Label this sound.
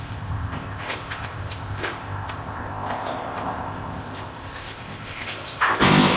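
bang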